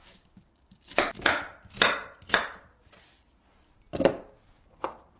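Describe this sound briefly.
Kitchen knife cutting peeled fruit on a wooden cutting board: a run of sharp, irregular knocks of the blade hitting the board.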